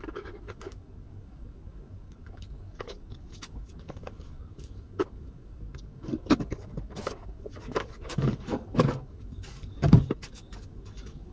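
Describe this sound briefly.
Handling noise from a TV remote control and its batteries being fitted: irregular clusters of plastic clicks, taps and scrapes with short pauses between them.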